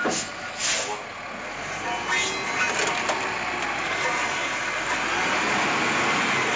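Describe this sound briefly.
Heavy Taylor forklift's engine running under load while its forks come down on a car amplifier.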